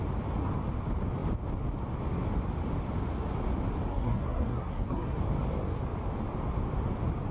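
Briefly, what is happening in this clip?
Steady wind rush and tyre noise from a vehicle driving on asphalt at about 65–70 km/h, the wind buffeting the microphone.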